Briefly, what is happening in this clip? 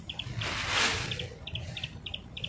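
A shovel scooping dry rice bran and tipping it into a sack.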